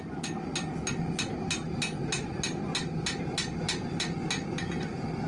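Rapid, evenly spaced hammer blows on hot steel, about five a second, each with a bright metallic ring, over a steady low hum. The pattern-welded billet is being forged to distort its pattern.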